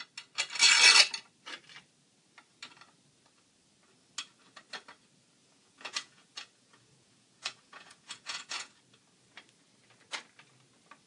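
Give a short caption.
Metal clicks and clinks of washers, nuts and a threaded rod being handled.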